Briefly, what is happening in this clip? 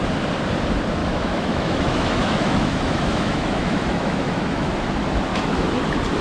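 Ocean waves breaking and washing up the shore in a steady rush, with wind rumbling on the microphone.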